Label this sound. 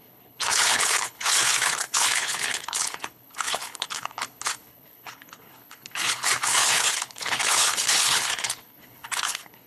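stones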